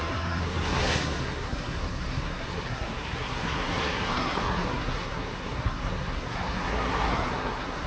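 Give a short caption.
Wind and road noise on the camera microphone while riding a Honda Forza 350 scooter in traffic.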